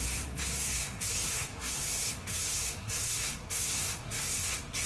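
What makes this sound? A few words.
spray paint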